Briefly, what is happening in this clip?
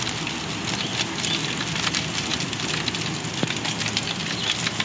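Chicken wings in a sticky char siu marinade sizzling and crackling on a hot electric grill.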